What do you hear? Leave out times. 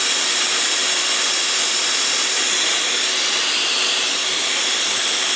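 Mr. TIG Series PowerPlasma 50 plasma cutter torch burning in open air, a steady hiss of compressed air and arc with a faint steady hum. The arc stays on after the trigger is released because the machine's toggle switch is set to CNC mode.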